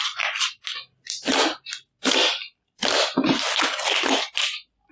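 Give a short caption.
Large mass of homemade slime being stretched, folded and pressed by hand, giving rapid sharp pops and crackles.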